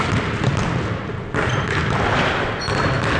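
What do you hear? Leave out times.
Several basketballs bouncing on a hardwood gym floor, irregular overlapping thuds from players dribbling and shooting, echoing in the large hall.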